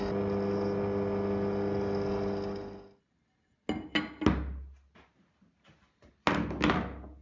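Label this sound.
drill press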